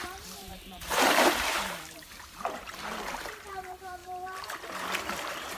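One loud splash in shallow river water about half a second in, lasting under a second, followed by lighter sloshing of the water.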